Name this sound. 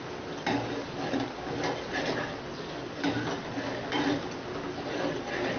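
spoon stirring pot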